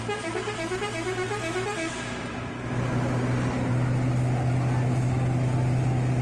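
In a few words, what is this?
air horn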